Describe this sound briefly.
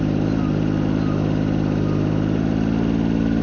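Air-cooled Deutz diesel tractor engine running steadily under way, heard close up from the hood.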